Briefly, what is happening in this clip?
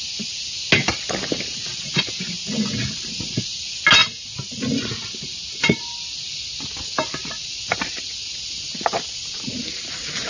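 Hammer striking rock to break it.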